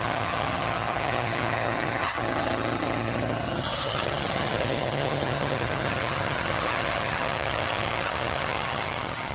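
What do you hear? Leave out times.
Scania V8 truck engines running and pulling away. The engine note steps up and down several times as the trucks rev and change gear.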